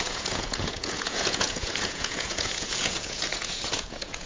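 Packaging crinkling and rustling as the wrapped packages are handled and unpacked from the box, a steady run of fine crackles.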